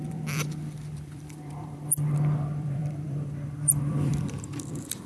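A low steady hum fades in and out, with two very short high chirps and a few small clicks over it.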